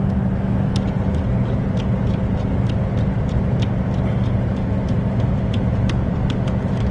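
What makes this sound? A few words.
machinery hum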